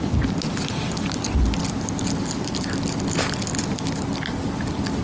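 Small dog gnawing on a chew: faint, irregular clicks and crunches of teeth working the chew, with a few soft low thuds.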